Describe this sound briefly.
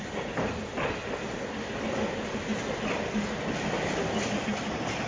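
Narrow-gauge steam locomotive 'Plettenberg', a Henschel-built engine, running with its train along the track, the wheels and running gear clattering steadily with scattered sharp clicks.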